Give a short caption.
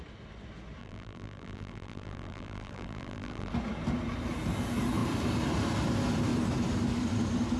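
DB class 295 diesel-hydraulic shunting locomotive passing at slow speed, running light.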